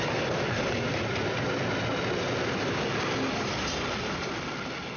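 A train running along the track, a steady rumble of wheel and rail noise that fades out near the end.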